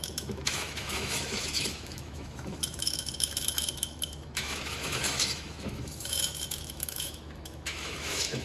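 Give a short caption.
Expanded clay pebbles (LECA) dropped by the handful into a glass jar, clattering and clinking against the glass and against each other in irregular spells.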